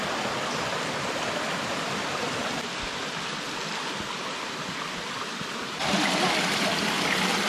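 Shallow forest stream flowing and babbling over stones, a steady rush of water that gets louder about two-thirds of the way through.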